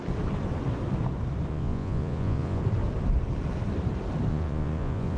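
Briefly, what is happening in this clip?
Sea swell washing and breaking against the rocks below, with wind buffeting the microphone in a steady low rumble.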